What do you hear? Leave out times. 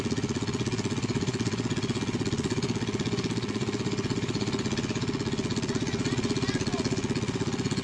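Fishing boat's engine running steadily under way.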